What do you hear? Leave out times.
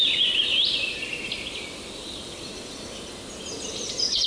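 Birdsong.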